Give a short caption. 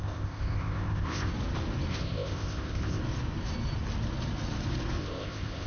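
Cleaver chopping grilled duck on a thick round wooden chopping block.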